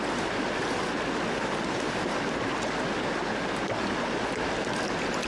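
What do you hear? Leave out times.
Green plastic gold pan of red dirt being worked in shallow creek water: steady water sloshing and running, with occasional small sharp clicks.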